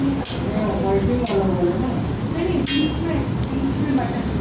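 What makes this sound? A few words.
clinks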